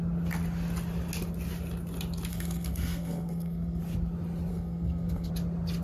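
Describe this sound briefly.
Cat nibbling and chewing at a potted rose's leaves and stems: a scatter of small irregular clicks and rustles. A steady low hum runs underneath.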